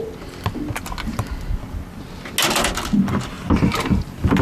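Clicks and knocks of a snapper being unhooked from a longline trace and handled in the boat, with a louder burst of clattering about two and a half seconds in and more knocks near the end.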